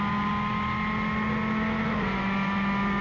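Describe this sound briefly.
Superkart's two-stroke racing engine heard onboard at full throttle.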